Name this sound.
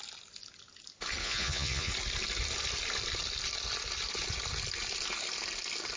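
hatchet, pouring liquid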